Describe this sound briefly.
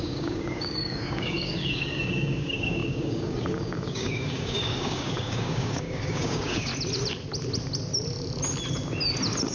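Songbirds singing in woodland: many short whistled phrases and trills from several birds, over a lower cooing call.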